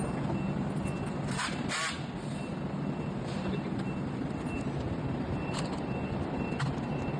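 Handling noise from working on an electric scooter's frame and cables: two short scraping rustles about one and a half seconds in, and two sharp clicks later on, over steady workshop background noise with a faint, rapidly pulsing high beep.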